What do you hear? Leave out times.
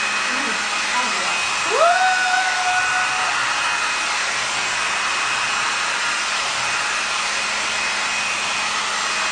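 Handheld hair dryer running steadily, its airflow blown onto wet poured acrylic paint to push it across the canvas. A constant rushing hum with a thin high whine from the motor.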